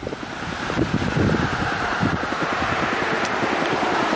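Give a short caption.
Road traffic: a car passing close by.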